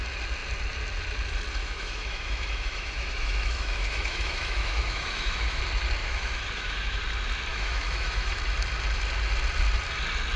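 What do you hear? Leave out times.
Wind buffeting the camera microphone over the hiss and crackle of drift trike wheels rolling and sliding on asphalt, with a faint steady whine from the Magic Pie 3 electric hub motor.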